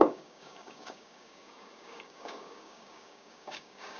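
Handling sounds of a bronze lathe bearing bushing on a wooden bench: a sharp knock at the very start, then faint scattered taps and rustles.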